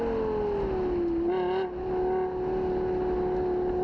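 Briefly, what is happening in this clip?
Lexus LFA's naturally aspirated V10 heard at the exhaust while driving.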